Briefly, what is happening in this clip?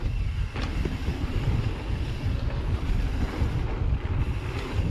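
Mountain bike rolling fast down a dirt flow trail: heavy wind buffeting the action camera's microphone over steady tyre rumble, with scattered knocks and rattles from the bike going over bumps.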